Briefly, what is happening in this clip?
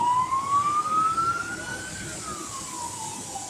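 Emergency vehicle siren wailing, its pitch slowly rising and falling in long sweeps.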